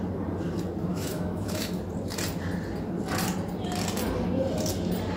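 Small kitchen knife cutting raw peeled ginger into small pieces: a few faint, crisp cuts at uneven intervals.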